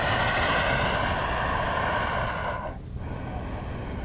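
A person's long, audible breath out, starting sharply and fading away after about three seconds, followed by quieter breathing.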